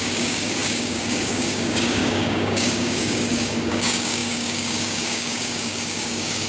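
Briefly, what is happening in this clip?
Robotic MIG welding arc hissing and crackling steadily as the welding robot runs a bead on a steel bracket.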